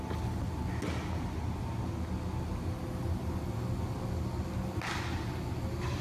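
A thrown baseball pops into a leather catcher's mitt about a second in. About four seconds later comes a louder, sharper pop as the return throw smacks into the pitcher's glove. A steady hum runs underneath.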